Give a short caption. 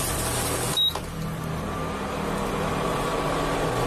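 Water poured into a small glass jug of ginger slices, coriander seeds and a cinnamon stick.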